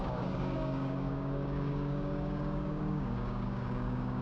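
Straight-piped BMW M4 F82's twin-turbo inline-six running under steady throttle through its non-resonated AWE Track Exhaust, a loud drone that rises slightly and then steps down in pitch about three seconds in.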